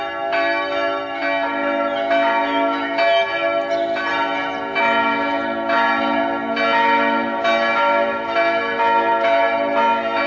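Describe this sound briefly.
Several church tower bells ringing together in a full peal, their strikes overlapping in a continuous clangour.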